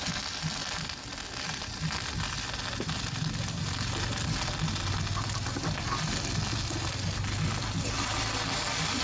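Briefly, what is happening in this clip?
Green peas and diced vegetables sizzling and crackling in hot oil in a metal wok, stirred with a metal spatula.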